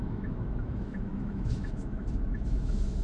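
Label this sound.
turn signal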